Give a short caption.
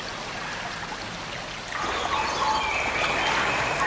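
Rainforest wildlife by a river: a faint hiss.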